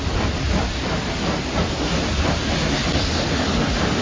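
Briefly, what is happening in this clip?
Steam locomotives working hard as they pull away: a loud, steady hiss of steam blowing from the open cylinder cocks.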